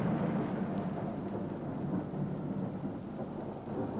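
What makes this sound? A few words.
thunder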